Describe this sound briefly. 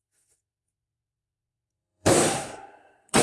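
Rock Island Armory 1911 pistol firing at steel plate targets.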